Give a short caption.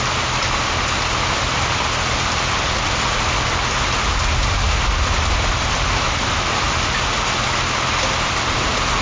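Steady downpour of rain hissing on leaves, lawn and a wet road.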